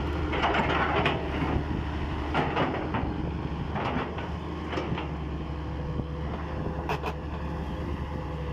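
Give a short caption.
Hitachi Zaxis 210LC excavator's diesel engine running.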